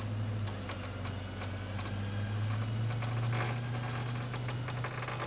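A classic Range Rover's electric winch and engine running in a steady low drone as the vehicle, stuck deep in mud, is winched forward, with scattered clicks over the top.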